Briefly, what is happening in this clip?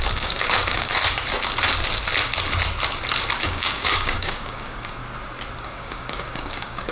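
Rigid plastic card holders clacking as they are set down and handled.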